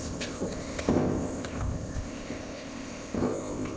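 Footsteps and a suitcase being wheeled and handled on paving, with two dull thumps, one about a second in and one near the end.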